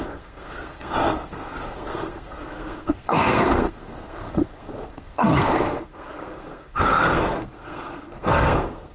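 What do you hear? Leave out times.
A man breathing hard.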